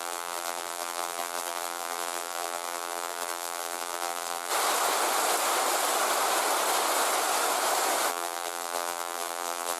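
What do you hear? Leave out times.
Heavy rain pouring down in a cloudburst.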